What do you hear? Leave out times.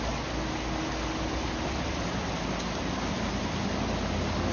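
Steady rush of stream water running over a riffle.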